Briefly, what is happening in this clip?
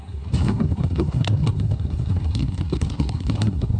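Bicycle and its handlebar-mounted camera jolting over cobblestones: a rapid, irregular rumbling and knocking.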